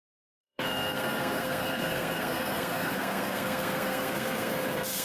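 Forklift running steadily, a constant mechanical noise with a steady hum in it, starting abruptly about half a second in. A hiss joins in about four and a half seconds in.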